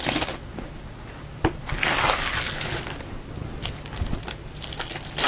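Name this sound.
card pack wrapper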